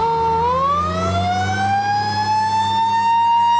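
Fire engine siren wailing: one slow rising wail that climbs for about four seconds and starts to fall near the end, over a steady low hum.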